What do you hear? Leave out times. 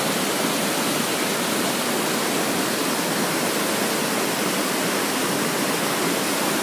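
Close-up waterfall in heavy, churning flow: a steady, unbroken rush of falling water.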